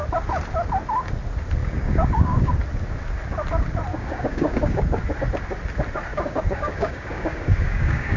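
A flock of golden bantam Italian chickens clucking, with many short calls scattered throughout over a low rumble.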